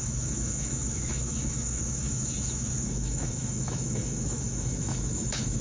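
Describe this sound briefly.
Steady high-pitched chirring of insects.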